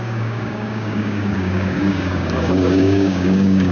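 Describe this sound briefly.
Peugeot 106 rally car's four-cylinder engine revving hard through the gears, pitch climbing and dropping with short lifts between shifts.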